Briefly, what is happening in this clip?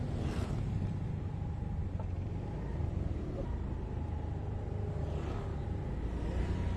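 Motorcycle engine running as the bike rides along a city street, in steady traffic with motor scooters passing close by several times.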